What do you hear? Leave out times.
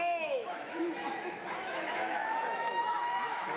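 Boxing crowd shouting and talking over one another, many voices at once and none standing out.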